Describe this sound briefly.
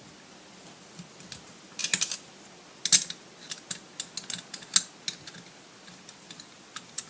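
Scattered, irregular sharp clicks and taps of a screwdriver and small metal parts against a 1979 Honda CB650 carburetor as it is taken apart by hand.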